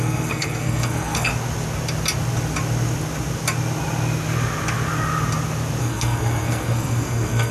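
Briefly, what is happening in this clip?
Scattered faint clicks and light taps of a small wire connector and fittings being handled on a small engine, a dozen or so irregular ticks, over a steady low hum.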